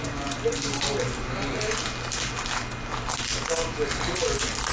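Plastic trading-card pack wrappers crinkling and cards being handled, a string of short sharp crackles with the loudest near the end.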